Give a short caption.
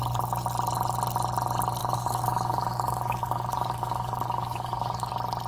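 Aquarium running: steady bubbling, trickling water over a constant low hum.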